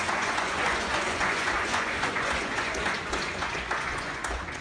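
Audience applauding: dense clapping that fades near the end.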